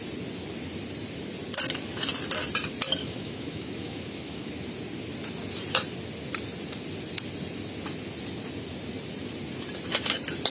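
Hollow pole sections clinking and knocking against each other as they are handled and fitted together: a quick run of clinks about one and a half to three and a half seconds in, a few single clicks, and another run about ten and a half seconds in.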